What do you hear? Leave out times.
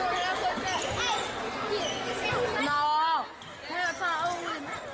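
A basketball bouncing on a hardwood gym floor during play, under constant voices and shouts from players and spectators that echo in the gym.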